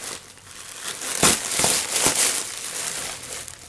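A shipping mailer package crinkling and rustling as a plush toy is pulled out of it, with a dense run of sharper crackles about one and a half seconds in.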